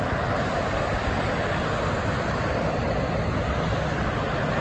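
Steady noise of heavy traffic on a multi-lane expressway: the tyres and engines of cars and tractor-trailers passing.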